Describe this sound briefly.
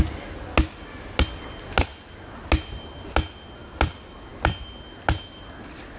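Back of a hatchet hammering the top of a wooden Y-stick stake to drive it into the ground.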